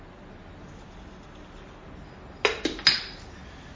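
Three sharp clinks close together, about two and a half seconds in, as a drinking cup is knocked against hard surfaces while being handled. The last clink rings briefly.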